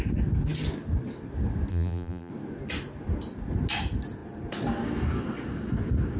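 Close-up eating sounds of a person eating a large tiger prawn with her fingers: irregular chewing, sucking and lip smacks, with several sharp clicks spread through.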